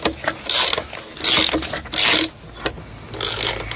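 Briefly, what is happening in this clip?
Ratchet wrench cranked in a series of about seven rasping, clicking strokes, turning the Salaroll pump's mechanism to compress its internal suction hose and build vacuum.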